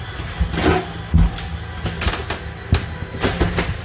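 Footsteps on a diamond-plate metal walkway floor: a string of uneven dull thuds and clicks about every half second, over a faint low hum.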